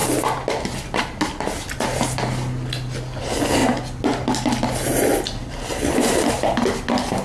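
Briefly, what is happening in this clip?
Fast eating of spicy instant cup noodles: repeated slurps of noodles, with chopsticks clicking and scraping against the paper cups and the cups being handled, many short clicks spread throughout.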